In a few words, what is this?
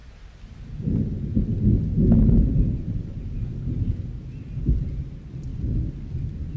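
thunder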